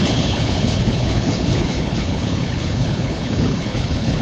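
A train rolling past on the rails: a steady rumble of wheels on track with some clatter, slowly getting quieter.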